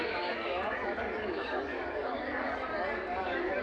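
Several people talking at once, a mix of overlapping voices with no single clear speaker.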